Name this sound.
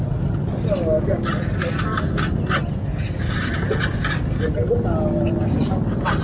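motorbike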